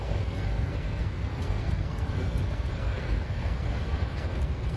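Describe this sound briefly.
Freight train running by with a steady low rumble.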